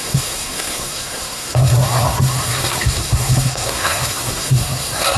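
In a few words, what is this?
water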